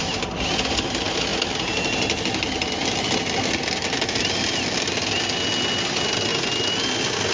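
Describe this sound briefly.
Ridgid K9-204 FlexShaft drain cleaner's cable spinning and rattling inside the drain line under the floor, a steady dense clatter as it works its way toward the bathroom.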